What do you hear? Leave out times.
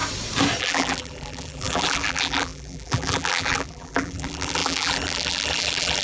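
Chef's knife chopping green bell pepper on a plastic cutting board in quick, irregular strokes.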